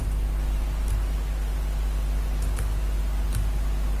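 Computer keyboard keystrokes: a handful of separate clicks, spaced unevenly, over a steady low electrical hum.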